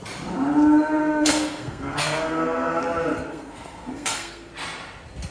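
Dairy cows mooing: two long, loud moos in the first half, with a few sharp knocks in between and just after.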